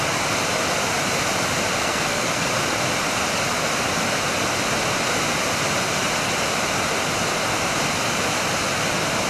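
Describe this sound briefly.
Roughlock Falls, a waterfall, pouring steadily with an even, unbroken rush of falling water.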